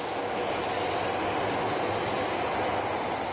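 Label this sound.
bullet train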